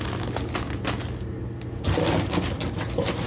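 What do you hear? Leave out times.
Plastic Lego minifigure blind-bag packets crinkling and crackling as they are handled and piled, full of small clicks.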